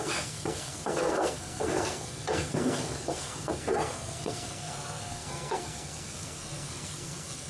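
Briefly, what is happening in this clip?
Chopped onions and green chillies sizzling steadily in hot oil in a frying pan, sautéing toward golden brown.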